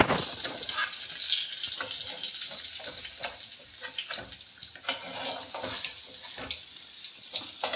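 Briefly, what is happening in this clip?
Fried jackfruit pieces sizzling in hot oil in a metal kadai as a spatula scrapes and lifts them out.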